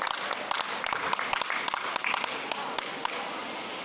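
A few people clapping: scattered, uneven hand claps, several a second, that stop about three seconds in.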